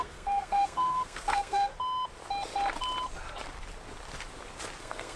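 Fire brigade alert tone beeping in a repeating pattern of two short lower beeps then one longer higher beep, about once a second; it stops a little over three seconds in, leaving scattered knocks and rustles.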